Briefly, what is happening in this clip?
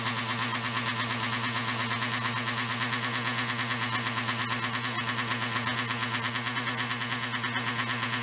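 Rovan 71cc two-stroke engine in a large-scale RC buggy idling steadily at an even pitch while its carburetor is being tuned with a screwdriver.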